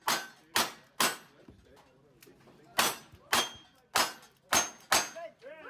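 Revolver shots: four about half a second apart, a pause of under two seconds, then five more at a similar pace.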